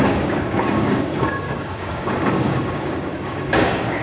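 Steam traction engine running and moving slowly, with a busy, echoing mechanical noise and one sharp, loud clank about three seconds in.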